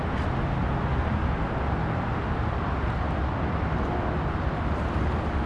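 Steady expressway traffic noise: a continuous drone of tyres and engines from passing vehicles, even in level throughout.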